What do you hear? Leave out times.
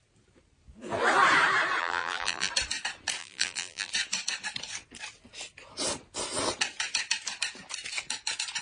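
Close-up eating sounds: chopsticks rapidly scraping and clicking against a plate as food is shovelled into the mouth, with chewing and slurping.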